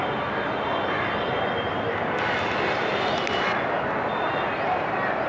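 Steady city ambience of traffic noise from the streets, with a few short high chirps just after the start and a single sharp click a little past halfway.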